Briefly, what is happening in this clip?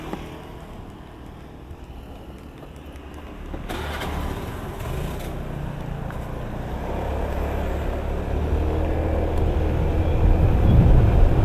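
Fuel-injected automatic scooter's engine running at low speed.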